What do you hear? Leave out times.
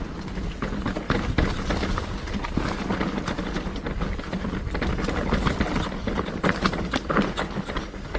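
Mountain bike riding fast down a rough, rocky trail: tyres rolling over stones and the bike rattling and knocking with constant irregular impacts.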